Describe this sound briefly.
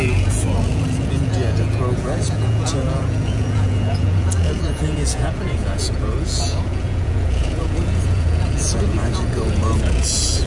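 City bus engine and road rumble heard from inside the cabin: a steady low drone with light rattles.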